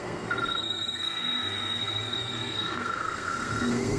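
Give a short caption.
CNC lathe machining a piston end.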